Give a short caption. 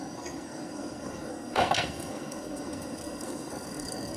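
Steady hiss of a hand-held gas torch flame heating a steel tube to solder a crack.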